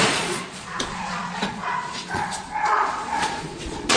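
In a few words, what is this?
thumps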